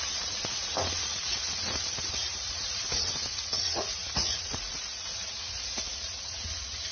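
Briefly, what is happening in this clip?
Sliced onions and chopped garlic sizzling in hot oil in a kadai, stirred with a metal spatula that now and then scrapes and taps against the pan.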